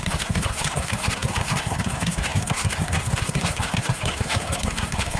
Bodalla NSW, Australia - Bodalla NSW, machine sounds at fair
Vintage portable steam and petrol engines on display at school fair.
- pumps shift water around tanks, flywheels spin, belts slap and flail
- owners wander about the machines: starting, stopping & adjusting
- near chatter of crowd & phasing sounds from buskers in distance